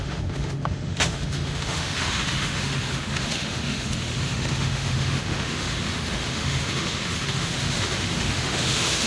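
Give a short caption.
Dry cement mix pouring out of a paper bag into a water-filled PVC piling form.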